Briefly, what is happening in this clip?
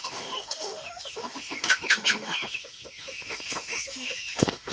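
A flock of chickens clucking steadily as they crowd around and peck at a hanging bunch of cassava leaves, with frequent short taps and rustles among the calls.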